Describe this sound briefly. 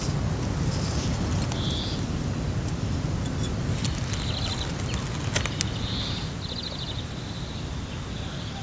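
Small birds calling.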